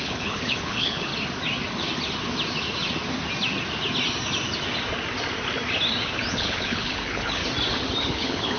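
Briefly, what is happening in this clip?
Wild birds chirping and calling continually in the forest, many short overlapping notes.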